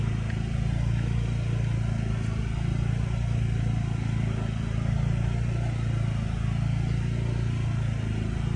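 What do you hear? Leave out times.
A steady low mechanical drone, like an engine running at a constant speed, unchanging in pitch and level.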